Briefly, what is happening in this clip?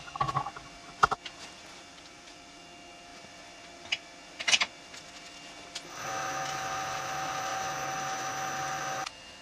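Vertical milling machine running.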